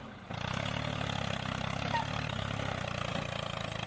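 Tractor engine running steadily with a low hum, dropping away briefly just after the start.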